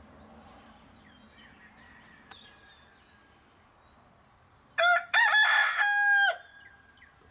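A rooster crows once, about five seconds in, lasting about a second and a half and ending on a held note. Faint short chirps follow.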